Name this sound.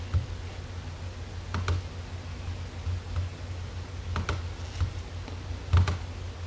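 clicks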